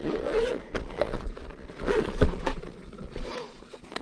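Zipper on a black fabric TDK cassette carrying case being pulled open in a few short, scratchy pulls, with light handling noise from the case.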